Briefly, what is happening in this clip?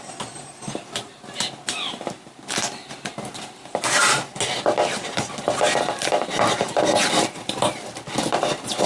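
Irregular clicks, taps and rustles of hands handling a small plastic flower pot and craft materials on a table.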